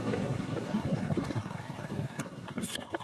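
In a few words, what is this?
motorcycle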